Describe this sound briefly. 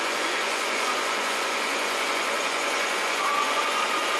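Steady hum of a running machine.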